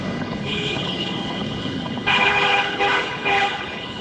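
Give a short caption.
Busy street traffic, with buses passing close by and vehicle horns sounding.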